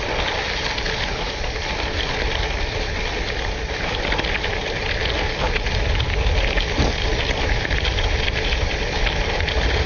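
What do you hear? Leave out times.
Tyres rolling over gravel: a steady, even noise with a strong low rumble underneath.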